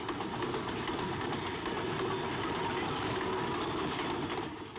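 Train of loaded open coal wagons rolling past, wheels clattering over the rail joints with many short clicks, fading out near the end.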